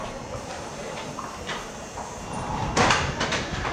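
A few quick hissing bursts from a shining-spray can, about three seconds in, as more coat-shine spray is put on a horse's mane. Before them there is only faint rustling of hands working through the mane.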